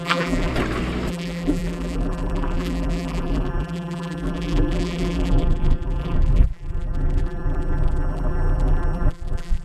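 Fiat-Hitachi EX135 tracked excavator's diesel engine running with a steady hum. From about five and a half seconds in, wind buffets the microphone with a loud low rumble.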